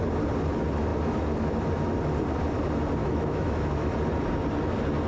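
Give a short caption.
C-130J Super Hercules turboprop engines running steadily at close range: a loud, constant drone with a thin steady whine.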